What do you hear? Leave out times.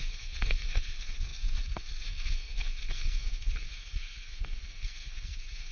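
Mountain bike tyres rolling over a trail covered in dry fallen leaves, rustling and crunching, with scattered clicks and knocks from the bike over bumps. A steady low wind rumble runs underneath.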